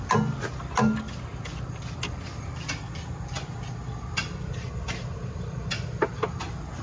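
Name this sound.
flasher relay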